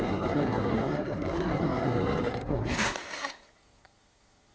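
Air rushing over the microphone of an RC foam plane's onboard keychain camera as it skims low. About three seconds in comes a sharp crunch and a brief rustle as the plane crashes into tall dry grass, then only a steady faint hiss.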